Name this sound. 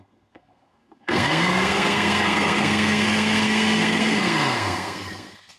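blender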